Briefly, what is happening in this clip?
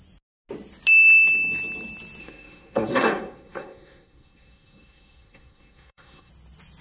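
Oil palm harvesting.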